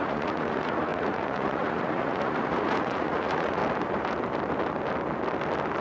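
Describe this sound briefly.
Velomobile rolling along an asphalt road: steady tyre and road noise with wind rushing over the microphone.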